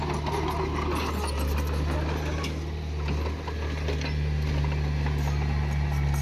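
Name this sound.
diesel engine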